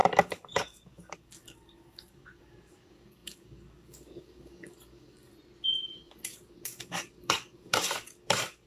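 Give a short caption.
Fork and spoon clinking and scraping against a plate while cutting meat off the bone, in scattered clusters of sharp clicks.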